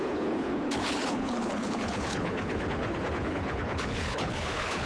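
Staged pyrotechnic explosions: a loud, continuous blast rumble broken by sharp crackling bangs, with the strongest cracks about a second in and again near the end.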